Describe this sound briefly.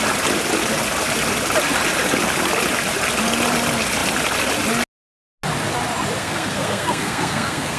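Steady hiss of running water, with faint distant voices now and then.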